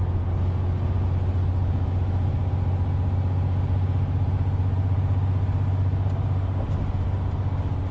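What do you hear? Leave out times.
MAN TGX 470 truck's 12.4-litre straight-six diesel engine cruising at steady motorway speed, heard from inside the cab as a steady low drone over tyre and road noise.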